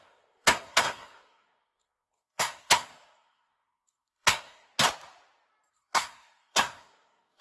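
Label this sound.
pistol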